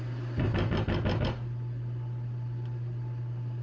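A quick run of about six sharp knocks in under a second, a utensil knocking against a cast iron skillet, over a steady low appliance hum.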